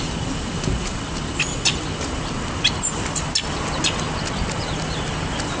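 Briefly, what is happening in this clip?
Wild turkey pecking birdseed off an asphalt path: short, sharp taps of its beak on the pavement at irregular intervals, over a steady low background rumble.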